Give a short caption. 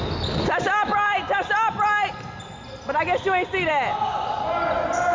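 A basketball being dribbled on a hardwood gym floor, with sneakers squeaking in several short bursts and voices from players and spectators, all echoing in a large gym.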